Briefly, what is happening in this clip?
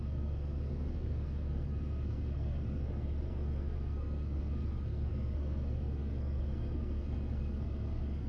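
Semi-truck diesel engine and road noise heard from inside the cab while cruising at highway speed: a steady, deep drone that holds even throughout.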